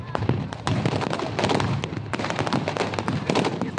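Staged battle gunfire: a rapid, dense run of blank shots and bangs over a steady low rumble of a tank engine.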